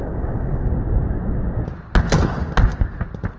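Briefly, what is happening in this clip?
Military automatic weapons fire, mostly from vehicle-mounted guns: rapid strings of shots, one burst after another.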